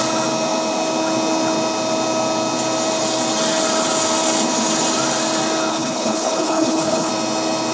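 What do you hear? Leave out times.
CNC router spindle running with a steady whine, its stepper motors driving the axes, as the bit cuts into EPS foam.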